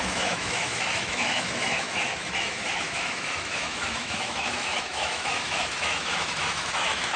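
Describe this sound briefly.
Lionel O gauge Southern Pacific Daylight model steam locomotive.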